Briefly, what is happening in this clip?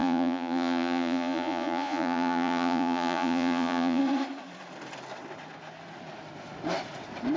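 Rally cars driven hard on loose gravel: the engines rev up and drop back again and again through gear changes, with tyres scrabbling and sliding.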